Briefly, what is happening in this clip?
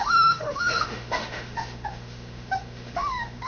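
Nearly four-week-old puppies whining and whimpering.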